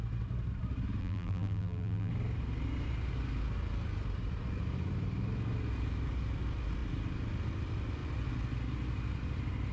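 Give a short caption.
ATV engine running steadily under way, a low, even drone that holds throughout.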